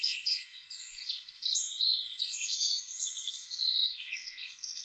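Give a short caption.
Songbirds chirping and singing: a near-continuous run of short, high-pitched calls and trills, several often overlapping, with only brief pauses.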